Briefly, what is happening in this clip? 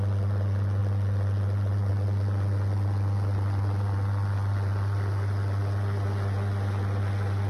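Triple valveless (Lockwood-style) 150-pound-thrust pulsejet engine running at full output on liquid propane: a loud, steady, deep drone that holds the same pitch.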